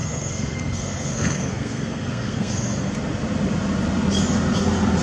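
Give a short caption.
Steady low rumble of distant vehicle traffic.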